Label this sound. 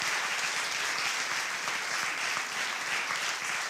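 applause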